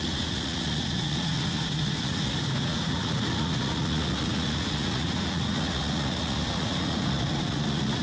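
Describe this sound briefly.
Steady outdoor background: a constant high-pitched drone over a low, even hum, with no distinct events.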